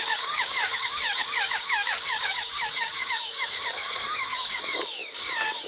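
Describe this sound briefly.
Makita angle grinder with a King Arthur chainsaw-tooth carving disc grinding into cedar wood. Its high whine keeps sagging and recovering in pitch as the disc bites and frees.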